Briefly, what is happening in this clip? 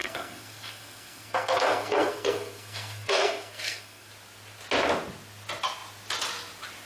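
Plastic tail light housings and small parts being handled and set down on a wooden workbench: scattered knocks, clicks and rustles.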